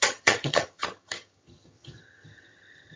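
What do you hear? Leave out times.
A deck of cards shuffled by hand.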